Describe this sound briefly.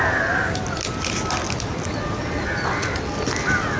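A few sharp knocks of a pickaxe and a stick striking a hard baked clay lump and the ground.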